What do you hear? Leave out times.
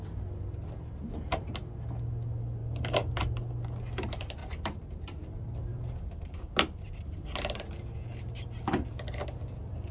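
Scattered clicks and clinks of hand tools and fasteners as the front lip spoiler is unbolted from under a Mazda Miata's front bumper.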